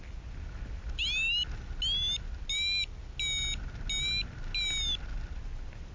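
A paragliding variometer beeping six times, evenly at a bit under one beep a second, with the first beeps sliding slightly down in pitch: the climb tone that signals the glider is rising. Low wind rumble runs underneath.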